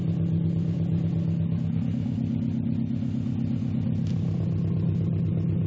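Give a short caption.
2011 Subaru Impreza WRX STI sedan's turbocharged 2.5-litre flat-four idling steadily through Nameless axle-back muffler deletes, the rest of the exhaust piping stock. A deep, rich exhaust rumble from the tips.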